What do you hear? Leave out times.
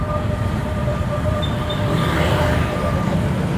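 Roadside street traffic: a steady low rumble of cars and motorbikes.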